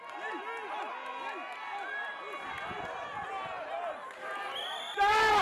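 Crowd of spectators shouting and cheering on tug-of-war teams, with short shouts repeating about two to three times a second like a rhythmic chant. Near the end the sound jumps suddenly to louder, closer crowd cheering.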